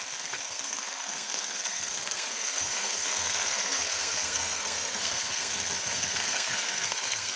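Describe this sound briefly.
Brussels sprouts sizzling in a frying pan as they are sautéed, a steady hiss.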